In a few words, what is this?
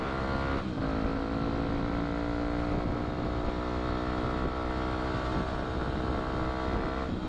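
motorcycle engine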